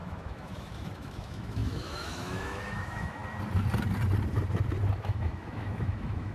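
Wind rumbling on the microphone of a moving bicycle ride, growing louder about three and a half seconds in. About two seconds in, a whine rises in pitch and then holds as a steady high tone.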